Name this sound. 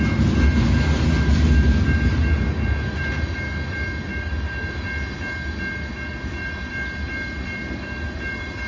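freight train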